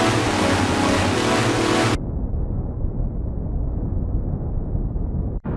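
Heavily effects-distorted sound track: a loud, harsh noise that cuts off abruptly about one and a half seconds in to a muffled low rumble, with a split-second dropout near the end.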